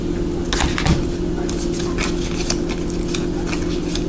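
Tarot cards being shuffled by hand: a run of soft clicks and flicks of the cards, two sharper clicks about a second in. A steady low hum runs underneath.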